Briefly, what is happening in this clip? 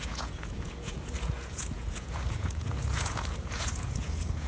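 Footsteps on dry, dead grass: irregular soft crunches and crackles of steps through brittle turf, over a low steady rumble.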